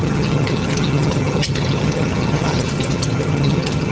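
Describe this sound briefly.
Eggs deep-frying in plenty of hot oil in a carbon-steel wok, sizzling and crackling steadily over a constant low rushing noise.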